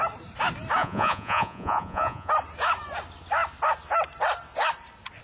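Small dog barking in a rapid, even series of high yaps, about three a second.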